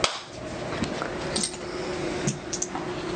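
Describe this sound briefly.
A steady hum with a fixed low tone, under scattered light knocks and clicks.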